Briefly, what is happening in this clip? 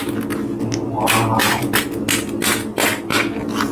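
Plastic toy battle axe being handled and knocked about on a table.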